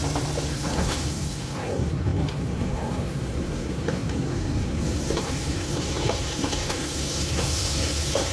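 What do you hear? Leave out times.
Sliced onions frying in mustard oil in an aluminium pot, sizzling steadily while a metal spatula scrapes and taps against the pot as they are stirred.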